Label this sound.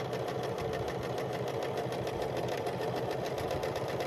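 sewing machine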